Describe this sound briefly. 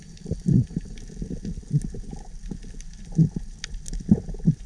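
Underwater coral-reef sound heard through a camera housing: a steady crackle of small clicks, typical of snapping shrimp, over a low rumble.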